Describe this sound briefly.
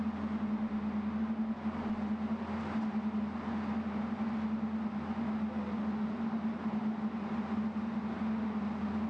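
Steady drone of heavy demolition machinery: the diesel engine of a Hitachi high-reach demolition excavator and a dust-suppression mist cannon running together, with a strong low hum.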